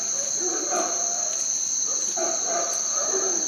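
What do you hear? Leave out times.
Steady, unbroken high-pitched drone of tropical forest insects. Irregular short, lower-pitched calls or voices sound under it throughout.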